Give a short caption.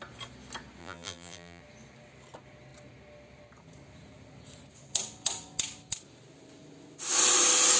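Metal clinks and knocks of a Nissan Diesel truck differential's drive pinion, bearing and gears being handled and fitted into the carrier.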